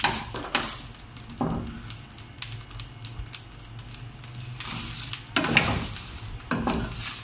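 A spoon stirring and scraping whole spices (dried red chillies, cumin and coriander seeds) dry-roasting in a metal frying pan, the seeds rattling against the pan in scattered bursts. The spices are being lightly roasted until they give off their aroma.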